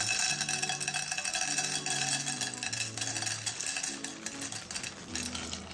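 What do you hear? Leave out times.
Dry macaroni shells poured from a plastic bag into an empty non-stick metal pot, a dense rattling patter of hard pieces hitting the pot with a faint metallic ring.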